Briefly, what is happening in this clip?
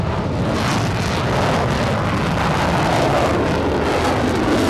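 Loud jet noise of a Mitsubishi F-2 fighter's single F110 turbofan engine as the jet flies overhead. The pitch sweeps and shifts as it passes.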